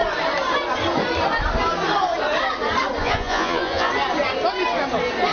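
Many schoolchildren talking at once in a crowded classroom: a steady hubbub of overlapping voices.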